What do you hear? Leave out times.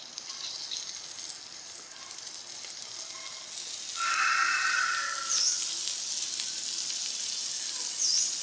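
Shrimp on bamboo skewers sizzling faintly on a flat stone slab heated by a wood fire.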